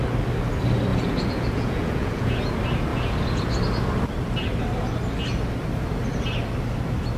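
Small birds chirping in short, high calls every second or so, over a steady low hum of outdoor background noise.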